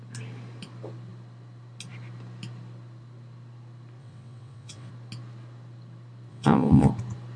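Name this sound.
computer mouse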